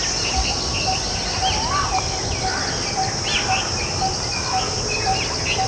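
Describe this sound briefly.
Mixed woodland birdsong.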